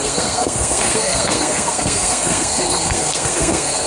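Footsteps of several people walking on a dirt path, a loose, irregular patter of soft steps, with quiet voices talking in the background.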